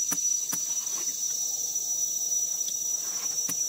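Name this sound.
insect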